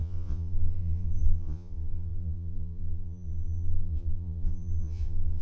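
Steady low rumble of a car's engine and road noise heard from inside the moving car's cabin, with a couple of faint clicks about three and a half and four and a half seconds in.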